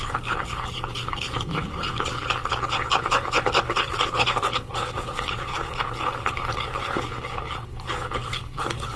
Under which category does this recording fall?
Sound effects > Human sounds and actions